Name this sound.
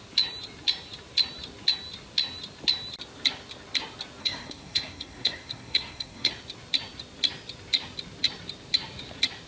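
chronometer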